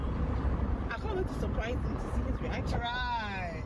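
Steady low road-and-engine rumble inside a moving car's cabin, with laughing voices over it and one long cry that falls in pitch near the end.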